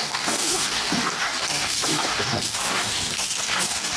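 Water in an inflatable pool splashing and sloshing as children move around in it.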